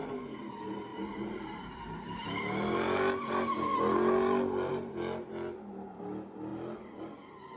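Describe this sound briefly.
Car engine revving hard over and over, its pitch climbing and dropping in repeated swells, with tires squealing.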